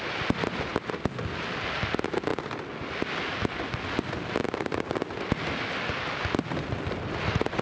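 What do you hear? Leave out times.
Aerial display fireworks going off without pause: shells bursting and dense crackling stars, with many sharp bangs.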